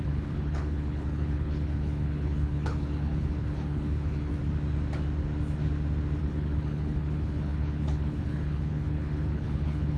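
A steady low mechanical hum with no change in pitch, with a few faint sharp clicks or taps scattered through it.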